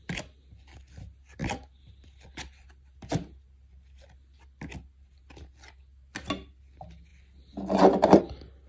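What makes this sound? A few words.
trading cards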